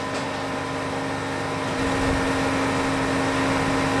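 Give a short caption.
John Deere tractor's diesel engine idling steadily, its pitch shifting a couple of times, with a few sharp knocks over it.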